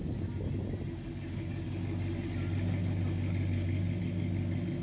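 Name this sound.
pickup truck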